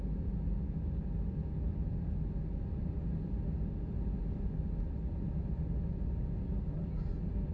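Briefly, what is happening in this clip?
Airbus A320-232's two IAE V2500 turbofan engines at taxi idle, heard inside the cabin: a steady rumble with a faint hum of steady tones over it.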